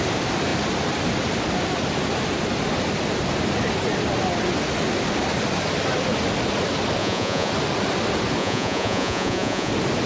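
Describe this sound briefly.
Loud, steady rushing of a mountain torrent pouring over boulders in whitewater.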